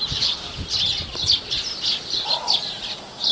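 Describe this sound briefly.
A flock of sparrows chirping together, a continuous chatter of quick, short chirps.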